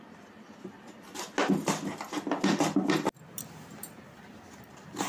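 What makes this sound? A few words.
mandoline slicer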